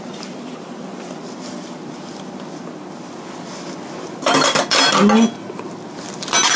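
Kitchen dishes and utensils clattering on a tabletop in two short bursts, one about four and a half seconds in and one just before the end, after a few seconds of quiet room tone.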